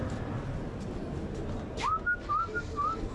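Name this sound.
whistling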